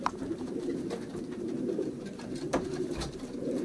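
Racing pigeons cooing steadily inside a small loft, with a few sharp clicks and knocks.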